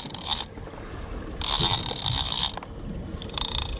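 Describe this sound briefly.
Big-game lever-drag fishing reel working against a hooked fish, possibly a shark.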